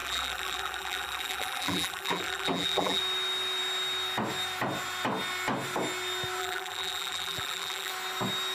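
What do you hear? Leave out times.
A woodworking power tool or machine running steadily with a steady whine and hum.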